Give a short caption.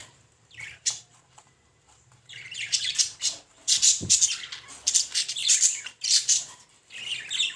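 Budgerigar chattering.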